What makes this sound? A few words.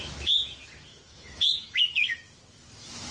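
bulbul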